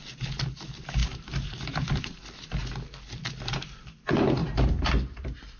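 Socket wrench ratcheting in quick, irregular clicks as a nut on a chainsaw's bar plate is worked loose, then a few loud knocks against the saw's body about three and a half seconds in.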